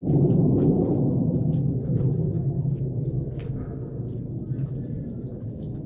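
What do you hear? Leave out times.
Wind rumbling on a body-worn camera's microphone.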